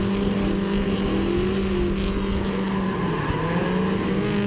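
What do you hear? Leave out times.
A Pontiac GTO's V8 engine is held at high revs through a drift.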